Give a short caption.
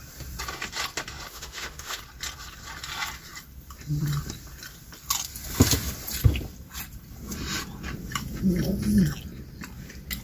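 Close, quiet chewing and crunching of fast-food fries and a crispy chicken sandwich, with scattered crisp mouth clicks and a few short low hums between bites.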